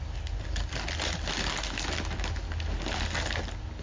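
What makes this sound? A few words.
wrapper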